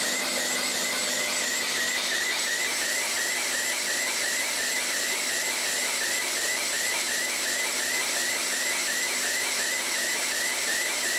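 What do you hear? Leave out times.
Small steam engine of a Lego model, a single-acting two-cylinder engine, running: a steady hiss of steam with a high squealing whine that wavers in a quick, even rhythm with the strokes.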